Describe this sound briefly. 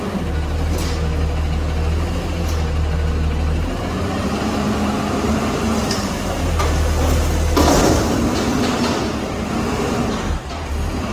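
Peterbilt front-loader garbage truck's diesel-type engine running, with a few short, sharp air hisses as it creeps forward.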